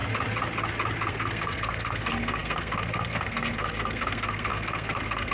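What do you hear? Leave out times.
Heavy diesel engine running steadily at constant speed, with a fast, regular chugging beat.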